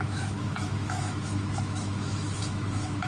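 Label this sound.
stirring pan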